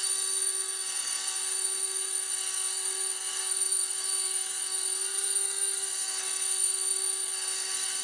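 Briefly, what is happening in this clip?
Handheld rotary tool with a buffing wheel running at steady high speed while polishing guitar frets, a constant whine.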